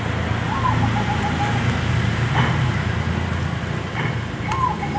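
A steady low rumble of background traffic, with a bird calling twice about four seconds apart; each call is a short rising-and-falling note running into a quick trill. A few faint clicks sound between the calls.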